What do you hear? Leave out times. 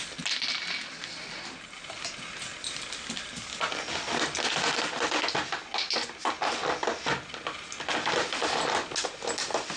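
Hard plastic pieces of a Nina Ottosson dog treat puzzle clattering and knocking on a hardwood floor as a dog paws and noses at it: loose bone-shaped pegs and the tray rattle in irregular clicks.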